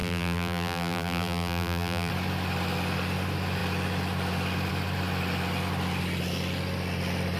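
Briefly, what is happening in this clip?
Oliver 1855's turbocharged six-cylinder diesel engine running steadily under load while pulling a four-bottom moldboard plow.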